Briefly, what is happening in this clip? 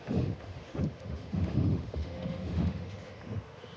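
Side-loading garbage truck working a kerbside bin round.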